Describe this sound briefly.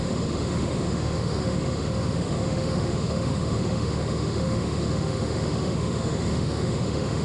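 Single-engine propeller airplane in flight: the engine and propeller run loud and steady with no change in pitch, a steady tone riding over the rumble.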